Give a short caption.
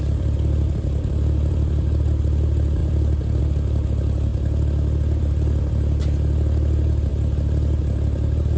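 1967 Triumph Vitesse 2-litre straight-six, freshly rebuilt with refurbished carburettors that are not yet tuned or balanced, running through a stainless steel exhaust. It idles steadily.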